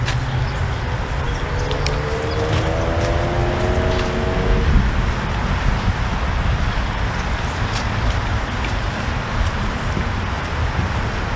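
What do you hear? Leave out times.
Steady low rumble of road traffic.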